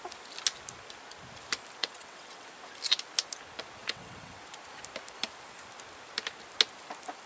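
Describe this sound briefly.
White chickens pecking at fruit and vegetable scraps on a wooden feeding table: an uneven scatter of sharp pecking taps, with soft clucking now and then.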